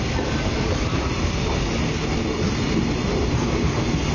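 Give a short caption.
Freight train of loaded container flatcars passing at speed: a steady, dense rolling noise of steel wheels on the rails.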